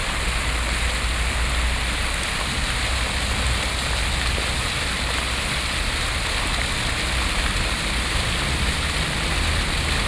Fountain, Traffic Sound
Binaural recordings
Zoom H4n+ Soundman OKM II
Hualien County, Taiwan, 24 February, 14:57